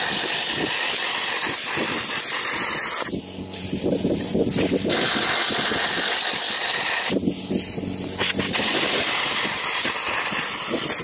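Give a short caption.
Lidl Parkside PPSK 40 A1 plasma cutter cutting steel sheet: a loud steady hiss of the arc and air jet over the hum of its built-in compressor.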